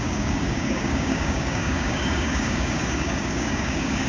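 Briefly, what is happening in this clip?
Electric arc welding on a large steel pipe: the arc sizzles steadily throughout.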